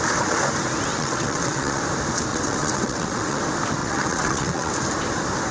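Steady rushing roar of water pouring through a dam's spillway gates and churning downstream.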